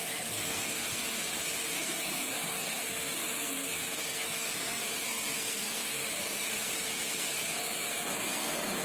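Pressure washer running without a break, its pump motor giving a steady hum under the loud hiss of the water jet hitting plastic trays.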